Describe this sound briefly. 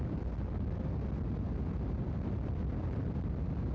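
Steady, loud wind rush over a helmet-mounted microphone as a Yamaha FZ-S V3 motorcycle is ridden at full throttle at about 107 km/h. The engine runs underneath the wind noise.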